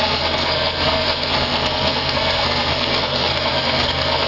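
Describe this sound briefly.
Kozo A3 1½-inch-scale locomotive chassis running steadily on compressed air at about 65 psi, its wheels, rods and valve gear turning, with air hissing out of the steam chest, which has no gaskets fitted yet.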